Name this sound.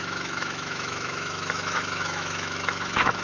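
engine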